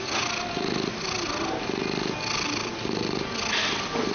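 Domestic tortoiseshell-tabby cat purring close up, the purr coming in low pulses about once a second, in time with its breathing. A brief rushing noise sounds near the end.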